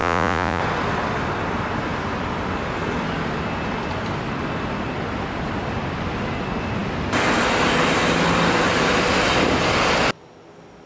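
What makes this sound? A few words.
traffic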